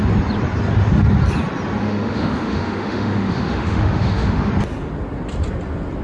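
Outdoor city background: a steady low traffic rumble with small birds chirping now and then. The background changes abruptly about four and a half seconds in and turns quieter and duller.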